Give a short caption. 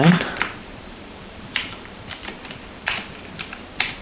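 Typing on a computer keyboard.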